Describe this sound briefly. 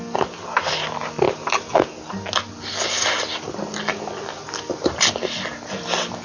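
Eating sounds: biting and chewing pieces of curry-coated chicken.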